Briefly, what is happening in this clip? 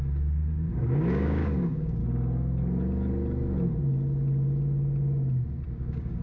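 Supercharged V8 engine of a Demon-engined Jeep revving in two quick rises and falls.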